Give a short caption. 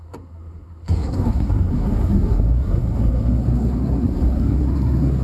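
Robinson R44 Raven II's six-cylinder Lycoming piston engine starting: a low steady hum and two clicks.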